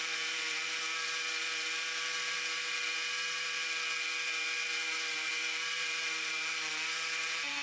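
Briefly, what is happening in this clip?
A 50 cc two-stroke mini dirt bike engine held at full throttle with no chain on, running unloaded at high revs as it is deliberately run to seize.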